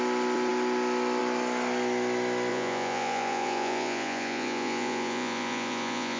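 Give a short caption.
A 10 HP herb grinding machine running steadily: a constant loud mechanical hum made of several steady tones, with an even rushing noise over it.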